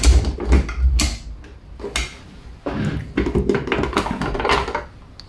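Gaggia MDF grinder's grind-adjustment ring being turned by hand towards a finer setting, clicking through its detent steps in an irregular run of ticks.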